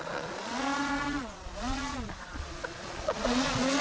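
Small quadcopter drone hovering just above a raised hand, its propellers whining and repeatedly rising and falling in pitch as the motors speed up and slow down to hold position.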